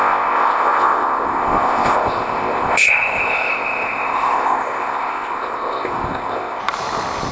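Ice hockey play heard from the ice: a steady wash of skate and ice noise, with one sharp, loud metallic hit about two and a half seconds in that rings on in a single tone for over a second.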